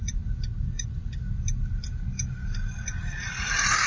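Car driving slowly, heard from inside the cabin: a steady low rumble from the engine and road. Faint, quick ticks come about three times a second, and a rushing hiss swells near the end.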